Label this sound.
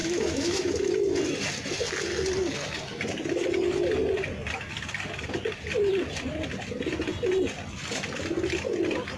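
pigeon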